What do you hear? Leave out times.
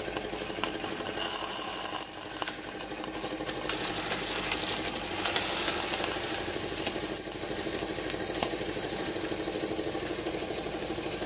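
Wilesco D45 toy steam engine running steadily, with a fast, even chuffing and rattle.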